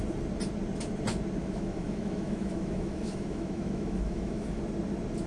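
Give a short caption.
Airliner cabin noise while taxiing: a steady low rumble of the jet engines at taxi power and the aircraft rolling along the taxiway, with a few faint clicks.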